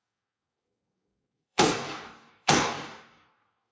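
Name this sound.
gunshot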